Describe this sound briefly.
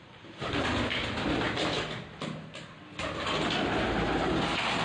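A flock of domestic pigeons cooing, with wing flutters among them.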